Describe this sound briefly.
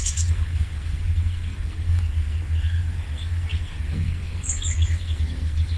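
Several songbirds singing and chirping throughout, short trills and calls overlapping, over a steady low rumble.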